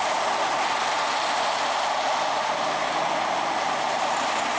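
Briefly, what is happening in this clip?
Fire engine's yelp siren sounding in a rapid warble, over the hiss of tyres on a wet road; it grows a little fainter as the truck moves away.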